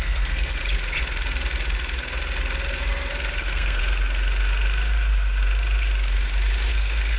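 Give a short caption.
Go-kart engine heard from on board at racing speed, running loud and continuous with a heavy low rumble. Its pitch rises and falls as the throttle opens and closes through the corners.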